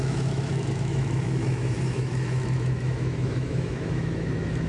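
An engine running steadily, a constant low hum that does not rise or fall.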